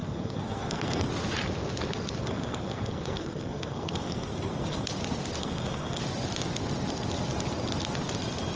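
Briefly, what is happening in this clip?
Brushwood fire of dry twigs burning.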